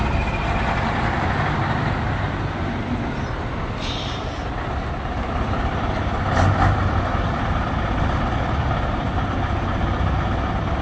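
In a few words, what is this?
truck engine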